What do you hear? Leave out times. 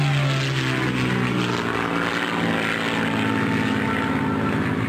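Single-engine propeller plane's engine and propeller heard from inside the cockpit, running steadily as the plane comes over the runway threshold to land.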